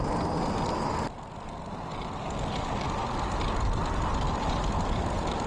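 Wind rumbling on the microphone while riding a bicycle along a road; the noise drops suddenly about a second in, then slowly builds again.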